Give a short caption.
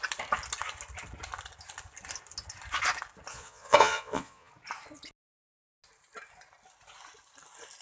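Egg frying in hot oil in a stainless steel pan, sizzling and popping, with a few clinks and scrapes of a metal spatula against the pan.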